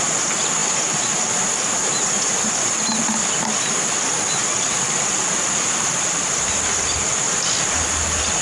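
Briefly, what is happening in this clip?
Steady high-pitched insect drone.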